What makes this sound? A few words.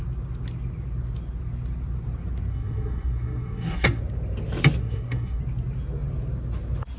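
food handling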